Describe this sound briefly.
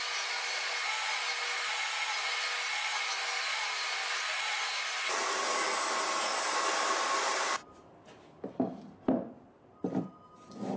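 Small knocks and clicks of wooden pieces being handled.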